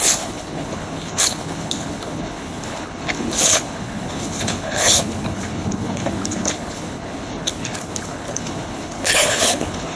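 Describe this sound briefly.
A child eating Samyang spicy instant noodles.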